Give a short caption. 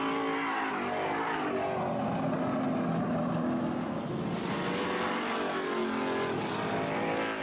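Super Street stock car engines racing on a short oval, several cars at once. Their engine pitch rises and falls again and again as they accelerate and pass.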